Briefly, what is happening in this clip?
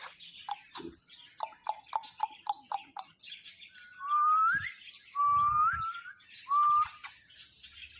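Indian ringneck parakeets calling: quick high chirps and chatter.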